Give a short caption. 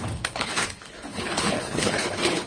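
Rustling and shuffling of fabric and plastic as a plastic-wrapped ration pack is pushed into a tactical backpack and the contents are rearranged, in irregular bursts.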